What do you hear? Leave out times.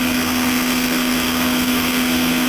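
Quick 861DW hot air rework station blowing on a corroded SMC chip to reflow its solder balls: an even hiss of air over a constant low hum, unchanging throughout.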